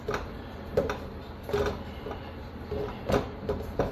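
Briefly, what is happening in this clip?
Irregular light clicks and knocks as biscuit dough is scooped and pinched off by hand in a stainless steel mixing bowl, with hands and dough bumping the bowl.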